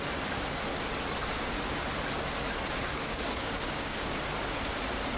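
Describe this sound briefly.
Heavy rain pouring steadily, an even hiss with a few sharper drip ticks now and then.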